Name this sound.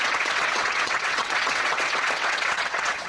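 audience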